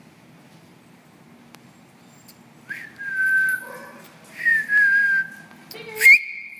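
A person whistling three notes, each held about a second and sliding slightly down in pitch, the last opening with a quick upward sweep.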